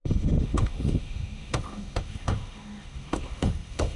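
About seven irregular sharp clicks and knocks over a low rumble of handling noise, after a brief dropout of the sound at the start.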